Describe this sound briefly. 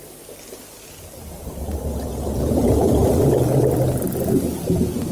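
Underwater ambient soundtrack of the sensory system's ocean video.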